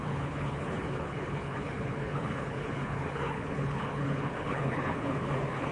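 Freight wagons rolling slowly over the iron spans of a viaduct: a steady rumble with a low hum underneath.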